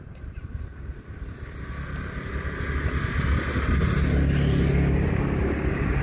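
An engine drawing nearer and growing steadily louder: a low, even hum with a hiss above it.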